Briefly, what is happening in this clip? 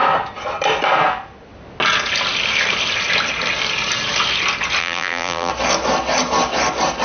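A metal pick scraping crusted rust off a badly rusted pocket knife in a stainless steel tray, in irregular short strokes.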